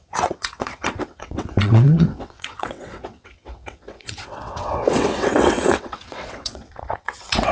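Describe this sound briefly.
Close-miked crunching and chewing of a raw green chili pepper, with many crisp bites.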